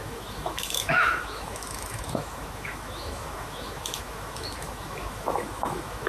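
Irregular light clicks and crunches close to the microphone, with one sharper click about five and a half seconds in.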